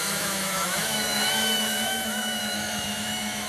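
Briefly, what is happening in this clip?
Hexacopter's six Digitech X80 brushless motors spinning 11x5 inch propellers, humming steadily in a low hover, with the pitch shifting slightly as the throttle changes.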